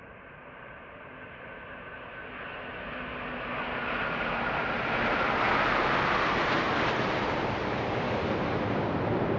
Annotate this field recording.
Recording of Royal Air Force 100th Anniversary Flyover, Tudor Road, Hackney, 10.07.18. Starts off with quieter plane formations, building to very loud.